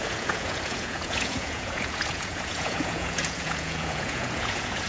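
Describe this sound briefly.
Steady splashing and sloshing of pool water from a swimmer's strokes, with scattered small splashes.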